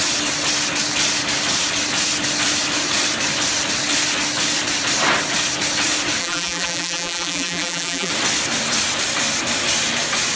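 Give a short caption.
Wooden round-rod sanding and double-end cutting machine running: a steady abrasive hiss over a constant electric-motor hum, with a few sharp knocks as rods pass through.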